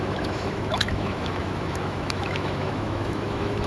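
Shallow sea water lapping and sloshing gently around a wader as she lowers herself into it, with a small splash about a second in.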